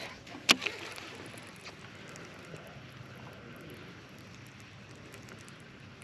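A sharp click just under a second in as the baitcasting reel (a Shimano Curado K) is engaged after the cast, then a slow retrieve with faint light ticking over a steady hiss of wind on the microphone.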